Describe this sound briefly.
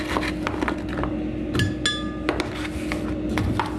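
A metal spoon scraping through frozen banana chunks in a plastic tub, with scattered clinks and knocks as the pieces are dropped into a glass blender jar. A steady hum runs underneath.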